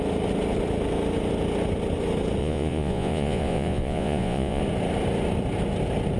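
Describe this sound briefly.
Kart engine running at racing speed, heard from a camera on the kart itself, its pitch gently rising and falling as the throttle is worked through the corners.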